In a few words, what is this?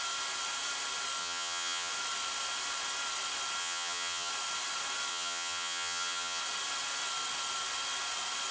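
starter motor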